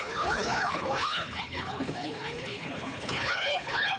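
Several children's high-pitched voices chattering and calling out over one another.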